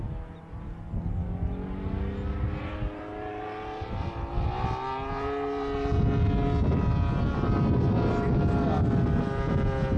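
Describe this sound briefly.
52cc Taurus gas engine of a giant-scale RC Extra 330L in flight overhead, propeller buzzing.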